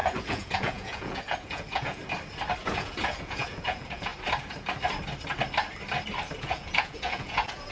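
Hooves of two harness horses clip-clopping on pavement as they pull a horse-drawn omnibus, in a quick, even patter of hoofbeats. Under the hoofbeats is the steady rumble of the carriage rolling along.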